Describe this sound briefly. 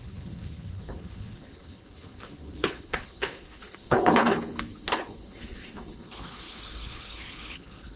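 A few sharp knocks and clatters.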